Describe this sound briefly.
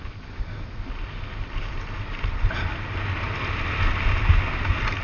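Mountain bike descending a dirt trail at speed: wind buffeting the camera's microphone over the tyres running on dirt, with scattered knocks and rattles from the bike over bumps.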